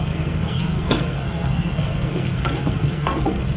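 Wooden spatula stirring crushed almonds roasting in ghee in a nonstick pan: scattered light taps and scrapes against the pan.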